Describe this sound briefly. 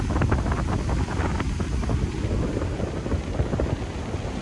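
Strong wind buffeting the microphone over the steady wash of rough surf breaking on the shore.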